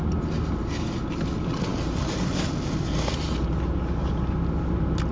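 A person chewing a mouthful of burger, with a crackly, noisy stretch from about a second in to past the middle, over a steady low hum.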